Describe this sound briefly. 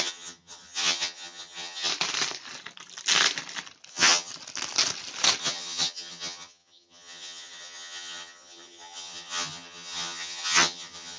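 Clear plastic bag crinkling and rustling as hands pull and squeeze at it to get it open, in irregular bursts.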